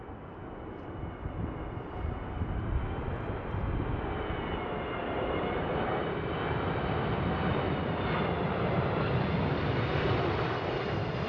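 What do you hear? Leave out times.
Boeing 777-200ER's twin turbofan engines on final approach as the jet passes close by. A whine that wavers up and down in pitch rides over the broad engine noise.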